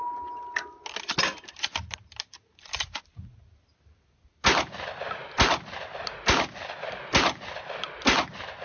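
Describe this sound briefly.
Stoeger M3K inertia-driven semi-automatic 12-gauge shotgun firing 7/8 oz low-recoil slugs.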